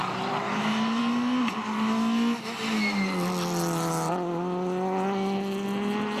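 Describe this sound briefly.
Rally car engines revving hard and falling back again and again as the cars are driven sideways around the circuit.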